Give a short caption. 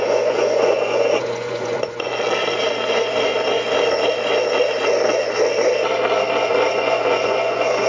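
Belt-driven electric wet grinder running with a steady motor hum, while the steel bit of a Plumb Permabond axe is held against the wheel and ground thin and flat, giving a continuous grinding scrape.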